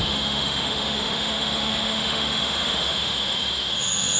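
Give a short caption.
Birds chirping over a steady high-pitched insect drone.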